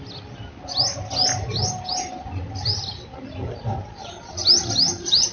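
Small birds chirping faintly in quick runs of short rising notes, one run about a second in and another near the end, over a faint low rumble.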